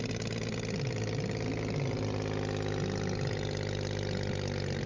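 Engine of a giant-scale RC Curtiss JN-4 Jenny biplane idling steadily with a slightly wavering pitch, just after being started with a handheld electric starter.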